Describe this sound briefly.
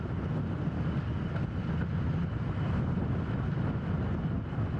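Old Malaxa 1000-series diesel railcar running, heard out of the open window: a steady engine drone under wheel and wind noise.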